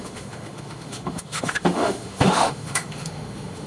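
Metal clinks and scraping as a table saw's electric motor is handled and shifted on a workbench, with a sharp knock near the end.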